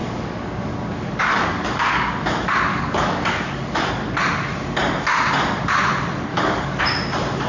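Table tennis rally: the ball clicks sharply off the paddles and the table in a steady back-and-forth rhythm, just under two hits a second, starting about a second in.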